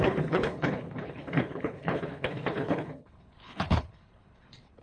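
Metal-framed wooden hand cart rattling and rumbling as its wheels roll over stone paving, stopping about three seconds in. A single thump follows about a second later.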